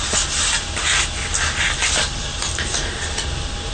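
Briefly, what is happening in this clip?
Soft rustling and rubbing of paper as a sticker is handled and smoothed down onto a planner page by hand, with a few light ticks.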